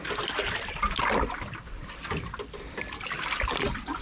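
Sea water lapping and splashing against the hull of a fishing boat, with two louder splashes, one about a second in and another near the end.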